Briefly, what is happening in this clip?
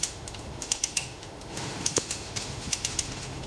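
Hand-ratchet come-along being worked stroke after stroke, its pawl clicking in quick runs of sharp ticks with short gaps between strokes, as it tightens the chain and cable pulling on a rooted oak.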